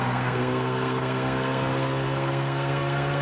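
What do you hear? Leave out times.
Open-wheel single-seat race car's engine heard from the cockpit at full throttle.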